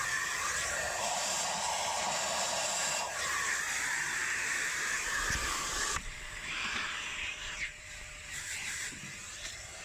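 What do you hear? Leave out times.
Vacuum cleaner running, sucking rust debris out of a spark plug well. It is a steady rushing whine that rises and falls in loudness several times.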